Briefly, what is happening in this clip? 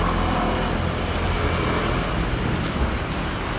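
Street traffic.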